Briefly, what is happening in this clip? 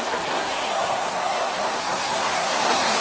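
Traffic on a rain-soaked highway: the steady hiss of tyres and spray on wet bitumen, swelling as cars and a ute come past close by.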